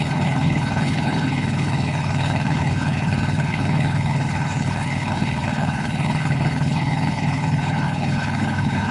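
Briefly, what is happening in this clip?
Pasquali 425 compact 4x4 tractor's engine running steadily under load while its PTO drives a Maschio rotary tiller through the soil.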